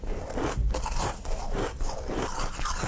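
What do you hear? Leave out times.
Bites and chewing of a layered, frosty ice bar: a dense, irregular run of crisp crunches that goes on without a break.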